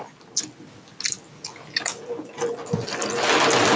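Eating sounds from a man eating rice and egg curry by hand: a few short wet mouth clicks while chewing, then a louder, longer squishing swell near the end as he mixes rice with his fingers on a steel plate.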